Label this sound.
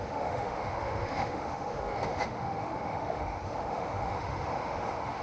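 immersion blender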